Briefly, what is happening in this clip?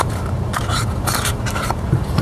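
Metal spoon scraping sticky honey out of a small paper cup and knocking against a glass measuring cup: scattered light clicks and scrapes.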